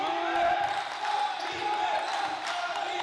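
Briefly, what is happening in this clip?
A basketball being dribbled on a gym's wooden floor during a game, with sneakers squeaking on the court and players' voices in the hall.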